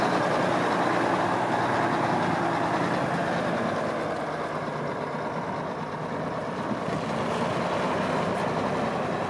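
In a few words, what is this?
truck engine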